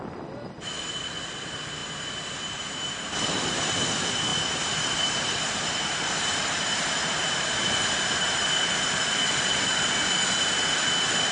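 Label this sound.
jet engine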